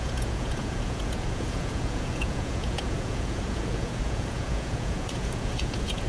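A few faint, sharp clicks of an NRF24L01 module's metal header pins and plastic being handled and pushed into a small solderless breadboard, the two loudest a little past five seconds, over quiet room tone.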